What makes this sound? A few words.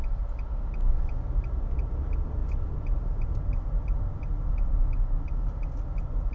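car interior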